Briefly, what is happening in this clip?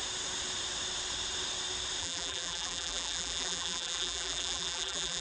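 TIG welding arc on thin-wall stainless steel pipe.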